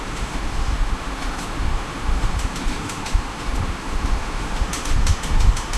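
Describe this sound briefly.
Computer keyboard typing: irregular key clicks in short clusters with pauses between.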